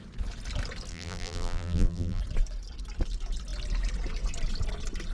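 Spring water trickling and gurgling as a plastic bottle is dipped into a stone spring basin and filled, with a steady low rumble underneath.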